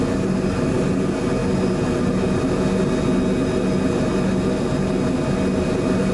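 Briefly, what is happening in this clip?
Steady jet engine noise heard inside the cabin of an Embraer 145 regional jet, from its rear-mounted Rolls-Royce AE 3007 turbofans. It is a loud, even roar with a constant low hum of several tones.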